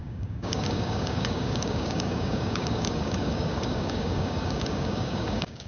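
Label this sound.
frying bacon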